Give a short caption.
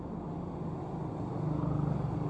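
Street traffic.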